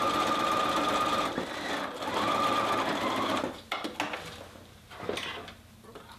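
Bernina Activa sewing machine running at speed, edge stitching through vinyl-laminated cotton with a regular presser foot. It dips briefly about two seconds in, runs again, and stops just before four seconds. A few sharp clicks follow as the work is handled.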